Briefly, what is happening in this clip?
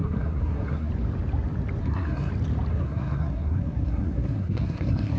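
Wind buffeting the microphone over choppy water lapping against a kayak.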